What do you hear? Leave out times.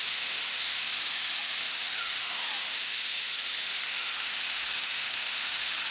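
Peppercorn A1 Pacific steam locomotive Tornado starting a train away, with a loud, steady hiss of steam blowing from its open cylinder drain cocks.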